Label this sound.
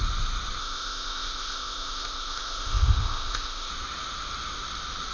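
breathing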